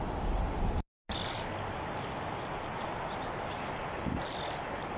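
Steady rush of river water flowing over riffles, with wind buffeting the microphone low in the first second. The sound cuts out completely for a moment about a second in, and a few faint high chirps come through in the middle.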